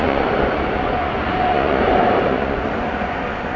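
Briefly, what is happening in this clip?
Boeing 777-300ER's twin GE90-115B turbofans at takeoff thrust on the takeoff roll: a steady jet roar with a faint whining tone that comes and goes, growing steadily quieter as the aircraft moves away down the runway.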